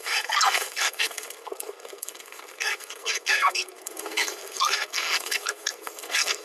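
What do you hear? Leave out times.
Stiff plastic dog raincoat crinkling and rustling in many small bursts as it is pulled on over a small dog, with short squeaks among the rustles.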